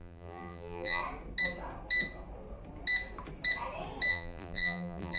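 Cecotec Cecofry Advance 5000 air fryer's control panel beeping as its buttons are pressed: about eight short, identical beeps roughly half a second apart, in two runs with a brief pause between them.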